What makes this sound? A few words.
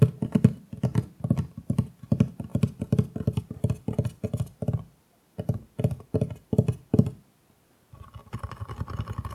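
wooden box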